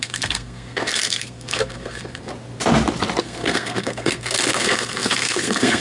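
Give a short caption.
Trading card box packaging being torn open by hand: plastic wrapping and cardboard tearing and crinkling in irregular bursts.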